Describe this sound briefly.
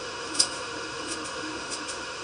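Thinning scissors snipping a Silky Terrier's long tail hair.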